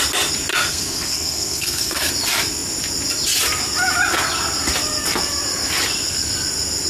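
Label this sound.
trowel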